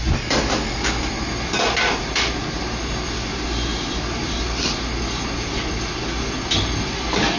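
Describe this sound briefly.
Stainless steel kitchen utensils clanking: a wire strainer and tongs knocking against the wok and steel stove counter.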